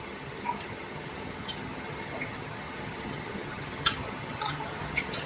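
A handful of faint, isolated clicks from a computer mouse over near-silent room tone.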